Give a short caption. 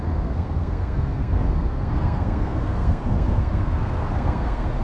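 City street traffic: a steady low rumble of cars and engines going by on the road.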